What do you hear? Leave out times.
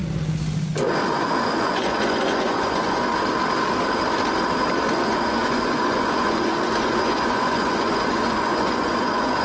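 Bench drill press switched on.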